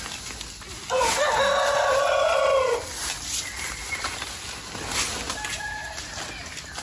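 A rooster crows once, a loud call of about two seconds starting about a second in, followed by a fainter short call near the end.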